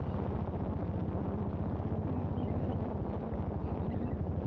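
Royal Enfield Bullet's single-cylinder engine running steadily while riding, with wind buffeting the microphone.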